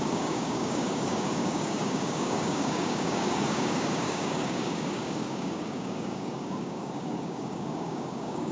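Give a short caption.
Strong sea waves breaking on a beach: a steady rush of surf that swells louder a few times as bigger waves break.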